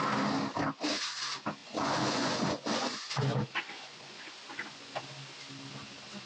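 Irregular scraping and rustling bursts with a few sharp knocks from workers handling and fitting melamine cabinet parts, over a faint steady hum.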